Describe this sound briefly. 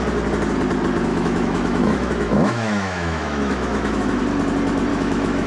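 Freshly rebuilt Yamaha YZ125 single-cylinder two-stroke dirt bike engine running.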